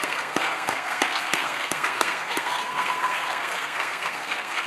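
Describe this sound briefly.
Large audience applauding.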